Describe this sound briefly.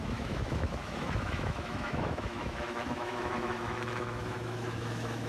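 Ambulance helicopter lifting off and flying overhead.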